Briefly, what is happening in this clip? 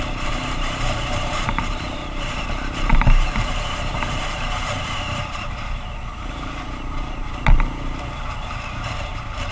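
Motorcycle engine running while riding, with steady road and wind noise and the engine note shifting now and then. A handful of sharp knocks cut through.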